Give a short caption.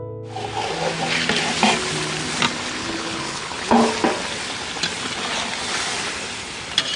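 Fish pieces sizzling in hot oil in a metal wok while a metal spatula stirs them, scraping and clicking against the pan.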